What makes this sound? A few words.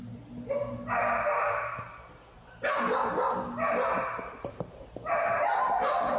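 dog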